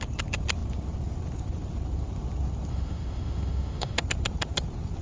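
Fingers tapping and splashing the shallow paddy water at an eel hole, a common lure for rice-field eels: two quick runs of small sharp splashes, about five at the start and about six some four seconds in.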